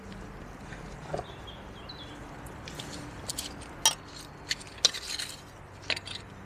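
Clinks and knocks of a camping spirit-stove set being handled: a metal pot stand set down over a brass spirit burner, with several sharp metallic taps in the middle of the stretch.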